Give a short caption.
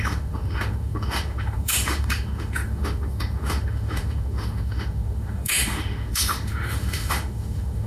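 Close-miked chewing of a mouthful of raw cucumber: a steady run of small wet crunches and mouth clicks.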